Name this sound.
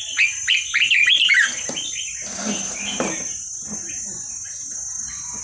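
bulbul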